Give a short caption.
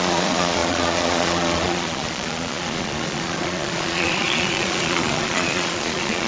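Steady drone of marine engines and ship's machinery over the rushing wash of the sea.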